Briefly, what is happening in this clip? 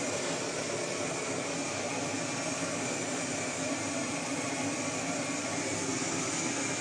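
Handheld gas blowtorch burning with a steady rushing hiss as it singes a carcass.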